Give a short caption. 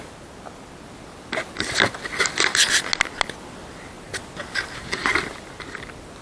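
Handling noise right on an action camera's microphone as it is fitted onto a head strap: rustling with a few sharp clicks.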